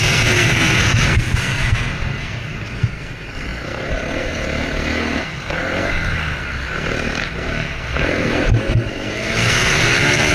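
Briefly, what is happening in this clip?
Honda CRF250R's single-cylinder four-stroke engine revving hard under race throttle, its pitch climbing and dropping in repeated surges as it is ridden through the gears and backed off for turns, with frequent knocks and thumps from the bike bouncing over the rough dirt track. Heard from the rider's helmet.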